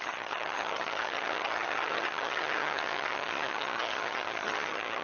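Audience applauding: many people clapping together, starting suddenly and going on steadily, in response to a guest being recognized.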